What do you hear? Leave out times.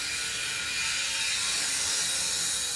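Wind rushing through the leaves of the park's trees, a steady hiss that swells and fades with the gusts.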